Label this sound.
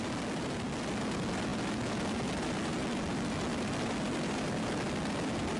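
aircraft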